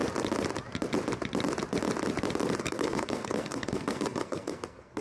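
Fireworks: a dense, rapid run of bangs and crackles as aerial shells and their stars burst, easing off near the end.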